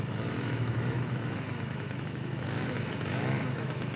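Chainsaw cutting into a roof. Its engine runs steadily, and its pitch dips and rises again and again as the chain takes the load.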